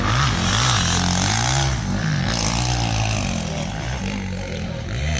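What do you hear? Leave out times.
Racing motorcycles running and revving, more than one at once, their engine pitch repeatedly climbing and dropping back as they accelerate and shift gear.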